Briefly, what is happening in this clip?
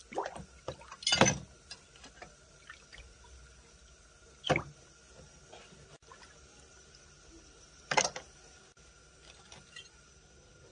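Tokarev TT-33 pistol parts being moved about with tweezers in a tray of liquid: a few separate splashes and drips.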